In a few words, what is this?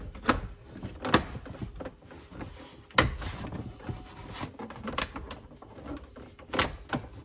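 power drill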